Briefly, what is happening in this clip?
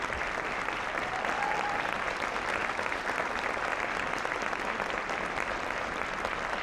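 Audience applauding steadily after a ballet performance ends.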